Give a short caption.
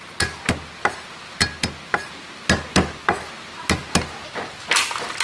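Cleaver chopping garlic cloves on a wooden chopping board.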